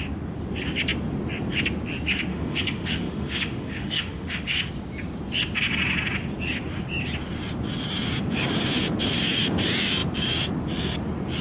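Wild birds calling on a lake shore: a quick series of short, high call notes that grow into denser, longer bouts of calling from about five seconds in, over a low steady background hum.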